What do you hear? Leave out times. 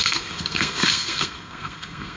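Handling noise at a work table: scattered clicks and rustles as boards and a sketchbook are moved and touched.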